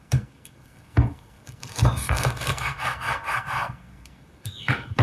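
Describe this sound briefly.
Kitchen knife chopping fresh parsley on a wooden cutting board: a few separate knocks.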